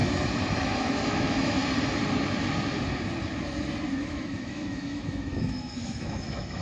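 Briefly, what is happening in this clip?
Garbage truck's engine revved hard.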